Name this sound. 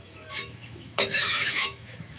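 cooking pan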